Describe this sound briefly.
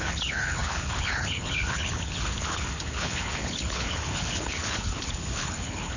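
Outdoor ambience of a steady high-pitched insect drone.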